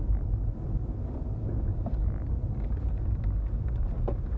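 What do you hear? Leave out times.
Steady low rumble of a car's tyres and engine heard from inside the cabin while driving on a snow-covered road.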